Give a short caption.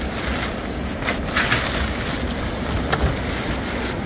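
Wind rumbling on the microphone over the handling of a sack in a plastic basket: a few knocks and taps.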